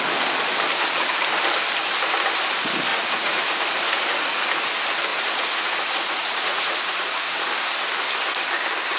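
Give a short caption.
Heavy storm rain pouring steadily, an even hiss.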